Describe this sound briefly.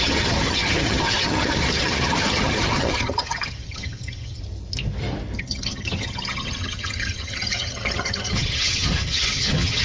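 Washing rice in a stainless steel bowl: tap water runs into the bowl while hands swish the grains.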